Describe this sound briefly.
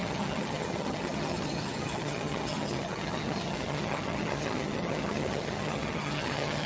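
A DB Class 66 diesel freight locomotive, its two-stroke V12 engine running, passes close by.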